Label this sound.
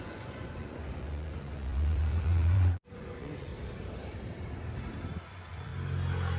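car engine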